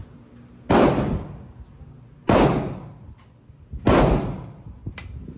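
Three 9mm shots from a Hi-Point 995 carbine, evenly spaced about a second and a half apart, each followed by a decaying echo, with a short click after the third shot.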